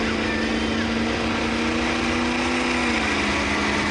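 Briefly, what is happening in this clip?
Old Ford F-series pickup's turbocharged engine running at steady high revs under full load while pulling a weight-transfer sled.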